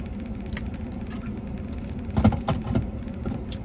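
A man drinking from a plastic squeeze bottle, with a few swallowing sounds about two and a half seconds in, over a steady low rumble inside a vehicle cab.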